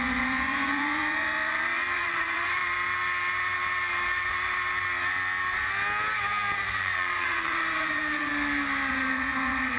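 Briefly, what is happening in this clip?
Kawasaki ZX-6R's inline-four engine at high revs on track, heard from on board. The engine note climbs and falls through the corners, broken by several sudden jumps in pitch at gear changes, under steady wind noise.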